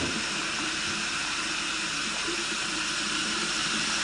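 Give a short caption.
Water running steadily from a tap into a bathroom sink.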